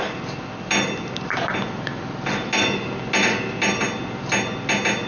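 Parrot making a series of short, sharp chirps and clicks, about ten over a few seconds, irregularly spaced.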